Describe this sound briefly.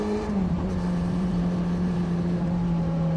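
Kawasaki Z900's inline-four engine through an Ixil SX1 full exhaust system under way.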